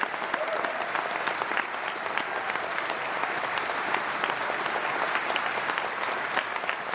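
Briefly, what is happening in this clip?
Concert audience applauding, steady and sustained, with a few voices calling out from the crowd.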